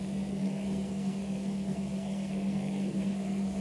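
A steady low hum on one pitch with a faint hiss beneath it, heard in a pause between sentences of speech.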